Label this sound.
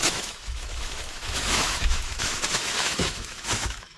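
plastic bag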